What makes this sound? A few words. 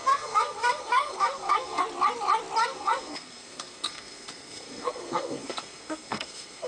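cat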